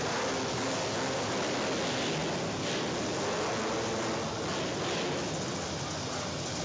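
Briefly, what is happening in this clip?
Small engines of several winged sprint karts running together at shifting speeds while the karts are push-started.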